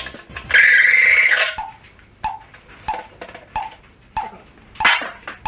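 Clear plastic sheeting rustling and crinkling in two bursts of about a second each as it is handled. After that come soft, evenly spaced clicks about every half second or so, and one sharp click about four and a half seconds in.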